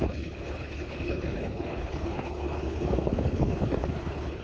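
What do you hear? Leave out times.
A motor vehicle engine running steadily, with wind on the microphone.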